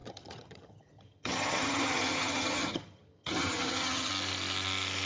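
Handheld electric fabric cutter running as it cuts woven carbon-fibre fabric: a steady motor buzz of unchanging pitch. It runs for about a second and a half, stops briefly, then starts again for a longer cut.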